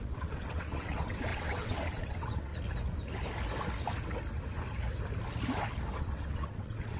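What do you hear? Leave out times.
Small waves lapping and trickling at the shore of a beach.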